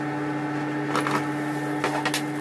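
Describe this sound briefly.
Metal spoon and vegetables clinking and tapping against a granite-coated nonstick pot as ingredients go in and are stirred.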